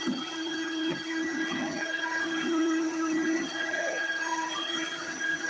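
Vacuum cleaner running steadily on a hardwood floor, its motor giving a constant hum with a high whine over it, and short knocks and rattles as the head bumps along the baseboard.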